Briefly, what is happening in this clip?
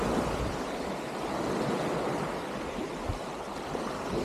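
Small Baltic Sea waves washing up on the shore.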